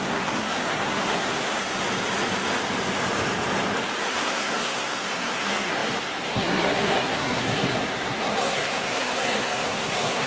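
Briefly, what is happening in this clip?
Heavy tropical-storm rain pouring down, a loud steady rushing hiss, mixed with wind buffeting the microphone. The noise shifts abruptly a few times.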